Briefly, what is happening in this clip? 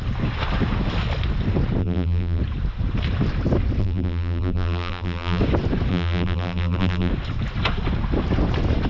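Steady wind rumbling on the microphone over the wash of open-sea waves around a small fishing boat.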